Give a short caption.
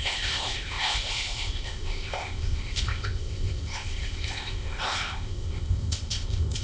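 Sand pouring from a plastic bag into a clear plastic dish: a soft grainy hiss of sand on plastic, mixed with crinkling and rustling of the bag.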